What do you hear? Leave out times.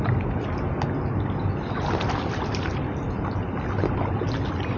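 Raft paddles dipping and splashing in floodwater, with water trickling and dripping, over a steady low rumble.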